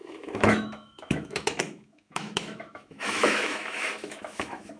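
Hard plastic equipment case being handled on a tabletop: several knocks and clicks as the lid is shut and the case turned around, with a scraping, rustling stretch a little past halfway as it slides.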